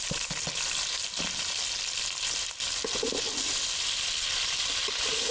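Chicken and sliced onions sizzling in hot ghee in a metal karahi, a steady hiss, while a steel ladle stirs them and clinks against the pan now and then.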